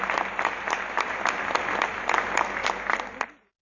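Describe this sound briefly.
Audience applauding.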